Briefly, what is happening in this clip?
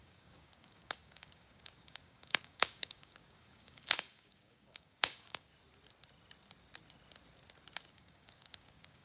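Firewood burning in a campfire, crackling with sharp, irregular pops and snaps over a faint hiss.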